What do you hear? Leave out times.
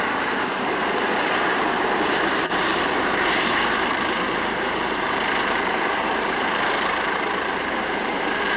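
Helicopter's turbine engine and rotor running as it lands: a steady whine over loud rushing noise.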